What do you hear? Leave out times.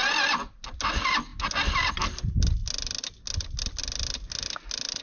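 ATV's electric starter cranking in a string of short bursts, the later ones shorter and quicker, with the engine not catching on a freshly swapped-in battery.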